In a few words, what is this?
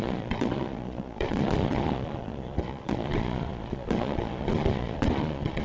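fireworks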